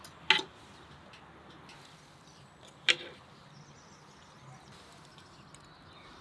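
Two sharp knocks of kitchenware, about two and a half seconds apart, each with a short ring, over a faint steady hiss.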